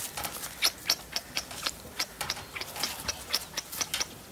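German shepherd puppies' paws and claws scuffing on dry dirt and straw: faint, irregular clicks and scratches, several a second.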